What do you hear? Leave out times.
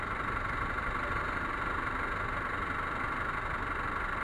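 Honda CBR250 motorcycle engine idling steadily while stopped.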